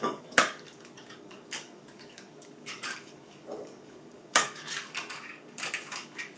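Eggs cracked against the rim of a stainless steel mixing bowl: two sharp taps, about half a second in and again past halfway, with lighter clicks and clinks between.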